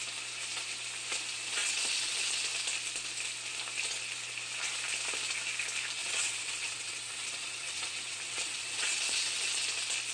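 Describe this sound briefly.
Food sizzling in a hot pan: a steady crackling sizzle with a faint low hum underneath.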